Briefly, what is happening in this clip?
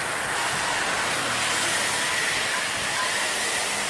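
Tour bus driving past at close range.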